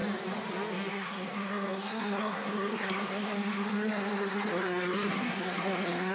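Several motocross bikes racing on the track, their engines revving up and down over one another, growing a little louder toward the end.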